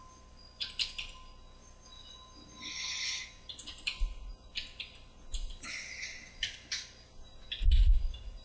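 Computer keyboard keys being typed in an irregular run of short clicks, entering a number. About seven and a half seconds in there is a loud, low thump.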